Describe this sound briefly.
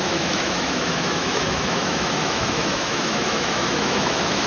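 Steady rushing of a rocky mountain stream pouring over small cascades into a pool.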